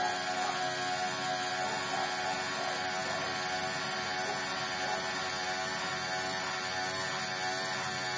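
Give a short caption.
Geared electric motor of an aftermarket seat-lift frame under a car's front seat, running steadily with a whine of several level tones as it raises the seat.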